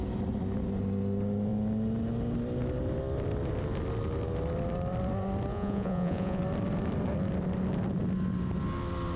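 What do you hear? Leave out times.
BMW superbike's inline-four with an Akrapovič exhaust under way.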